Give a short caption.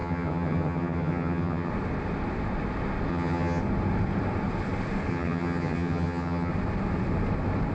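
Steady car road noise heard from inside the cabin while driving: a constant rumble of engine and tyres on the pavement.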